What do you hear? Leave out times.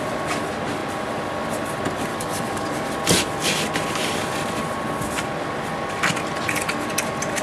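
Hand-sanding the flat of a hardened steel nakiri blade with abrasive paper.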